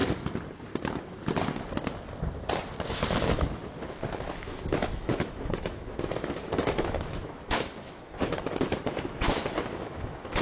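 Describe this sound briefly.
Fireworks going off nonstop: aerial shells bursting.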